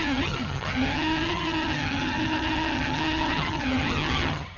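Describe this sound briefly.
FPV quadcopter's brushless motors and propellers whining, the pitch dipping and rising several times as the throttle changes.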